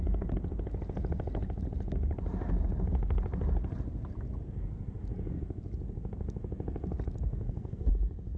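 Fishing reel being cranked fast, its gears whirring as a rapid, even run of ticks, over a low rumble of wind on the microphone.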